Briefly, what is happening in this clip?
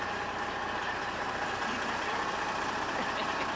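Peterbilt 379 semi truck's Detroit Series 60 diesel engine idling steadily, heard close to the tractor.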